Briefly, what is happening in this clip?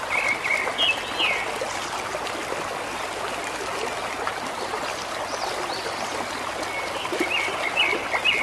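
Steady rush of a flowing stream.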